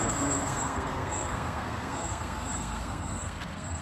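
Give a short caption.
Fire apparatus siren winding down.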